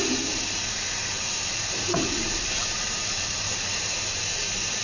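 Wooden rolling pin being rolled over a slice of white bread on a wooden board, faint under a steady hiss, with one soft knock about two seconds in.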